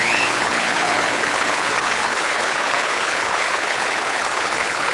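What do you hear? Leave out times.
Large theatre audience applauding.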